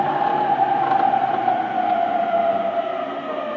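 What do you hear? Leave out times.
Traction inverter and motor whine of an E231-series electric train with renewed traction equipment, heard from the floor of the motor car, gliding steadily down in pitch and fading as the train brakes to a stop at a station.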